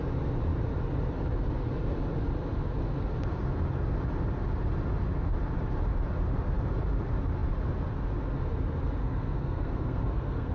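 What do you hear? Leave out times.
Car being driven at a steady pace: an even, low rumble of engine and tyre noise on the road.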